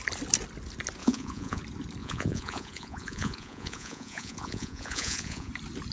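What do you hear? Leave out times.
Shallow bay water sloshing and splashing as a landing net and a soft fish bag are handled at the surface, with wind rumble on the microphone and scattered small clicks and knocks from the gear.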